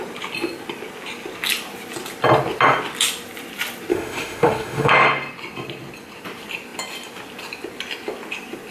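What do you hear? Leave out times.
Metal fork clinking and scraping on a ceramic plate while eating, in many short irregular knocks.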